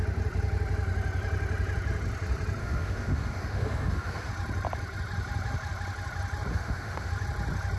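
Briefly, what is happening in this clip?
Suzuki V-Strom 650's 645 cc V-twin engine idling steadily.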